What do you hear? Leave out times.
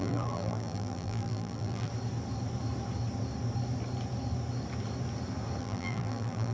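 Steady low hum and hiss of room background noise, with a faint, evenly pulsing high tone over it.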